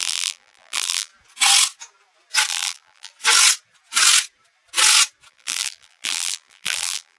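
A hand tool worked on the gearbox in short, even strokes: about a dozen rasping bursts, roughly one every 0.7 s, with silence between them.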